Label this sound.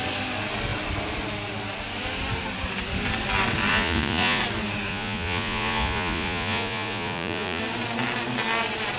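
quadcopter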